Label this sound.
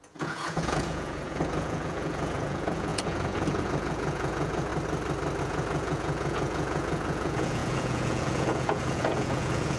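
engine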